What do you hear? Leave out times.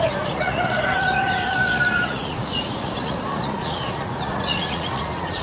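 Forest ambience: many birds chirping and calling over a steady background hiss, with a few longer gliding calls mixed among the rapid short chirps.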